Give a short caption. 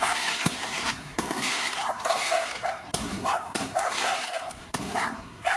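Fireworks bursting and crackling in quick succession, with a dog barking repeatedly throughout.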